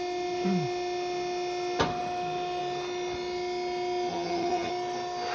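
Hydraulic ironworker's pump motor running with a steady electric hum, with one sharp metallic clank about two seconds in.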